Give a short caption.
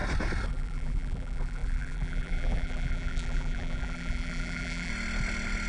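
A small engine runs steadily aboard a boat with a constant low hum.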